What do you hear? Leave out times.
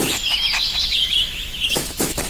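Birds chirping and trilling in a garden ambience: short whistled chirps that fall in pitch, and quick buzzy trills.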